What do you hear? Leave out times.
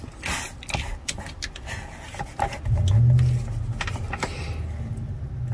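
Small clicks and scrapes of a flat screwdriver prying at the oil filter cap on a Rotax marine engine to pop it off.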